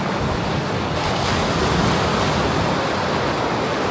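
Small waves breaking and washing over a rocky shore: a steady rush of surf that swells a little about one and a half seconds in, with wind buffeting the microphone.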